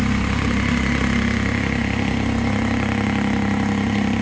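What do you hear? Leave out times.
Triumph Street Triple 675's three-cylinder engine idling steadily through aftermarket SP Engineering exhausts.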